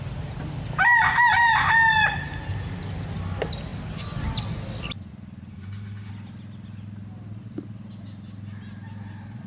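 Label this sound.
rooster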